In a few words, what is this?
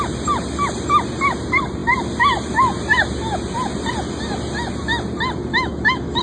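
puppy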